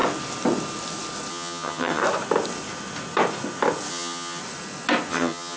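Wooden chess pieces being picked up and set down on a chessboard: a string of light wooden knocks, several coming in quick pairs.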